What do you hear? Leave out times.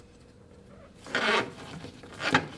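Corrugated plastic dishwasher drain hose rubbing and scraping against the wooden cabinet wall as it is fed through a hole: a few short, faint scrapes.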